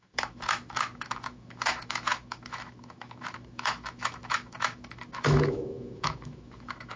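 ShengShou magnetic clock puzzle being solved: a fast, irregular run of sharp clicks as its pins are pushed and dials turned. About five and a half seconds in, a single loud thump as the clock is put down on the Stackmat and the hands come down on the timer to stop it.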